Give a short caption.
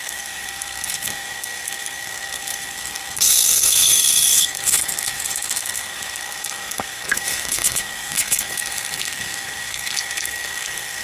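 Scattered clicks and clanks of hand tools working on a garden tractor, over a faint steady whine.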